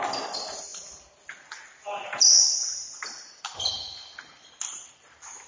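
A table tennis rally: the ball clicks in quick, uneven succession as it strikes the rackets and the table, with the loudest hit about two and a half seconds in followed by a brief high ring.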